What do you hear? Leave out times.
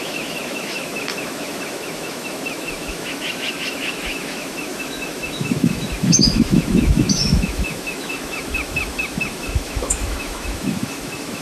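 Steady outdoor river ambience with a steady rush of water. A high, rapid pulsing trill runs through most of it, with a few faint high ticks.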